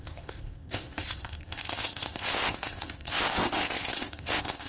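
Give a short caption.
Cellophane-wrapped Panini Prizm football card packs being torn open and crinkled by hand. The crackling rips and crinkles come in repeated bursts with short pauses between them, as one pack after another is opened.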